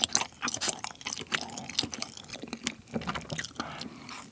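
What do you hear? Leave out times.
Close-miked wet chewing with many small mouth clicks and smacks: a person eating a soft, sauce-coated songpyeon rice cake, which he finds lacks chewiness.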